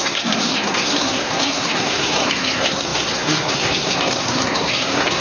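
Hot-spring water pouring steadily from a wooden spout into a round bathtub, a continuous splashing stream.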